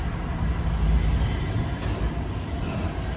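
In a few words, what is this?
steam train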